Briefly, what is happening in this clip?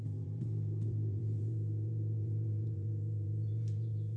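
A large tuned Paiste moon gong is played with a felt mallet.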